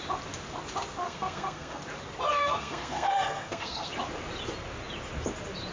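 Chickens clucking: a run of short, quick clucks, then one louder, drawn-out call a little under halfway through, and scattered softer clucks after it.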